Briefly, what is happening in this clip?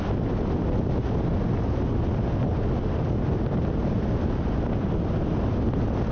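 Steady wind and road noise from a car driving at highway speed, with wind rushing over the microphone. It holds an even level throughout.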